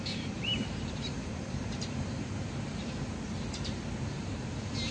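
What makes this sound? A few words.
starling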